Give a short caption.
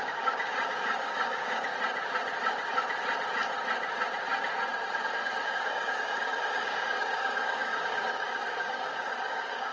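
Sound decoder in a model Class 47 playing diesel engine sound through the model's small speaker.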